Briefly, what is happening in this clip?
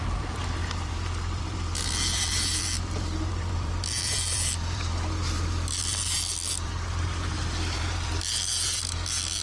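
Suzuki outboard motor running steadily at trolling speed, a constant low drone.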